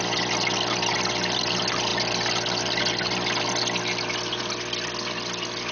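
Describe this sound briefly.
Aquarium water trickling and splashing steadily, over a low, steady hum.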